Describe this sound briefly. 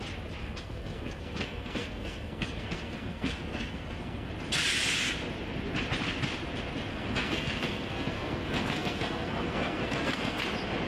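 Train wheels rolling over the track, clicking and clacking steadily over rail joints.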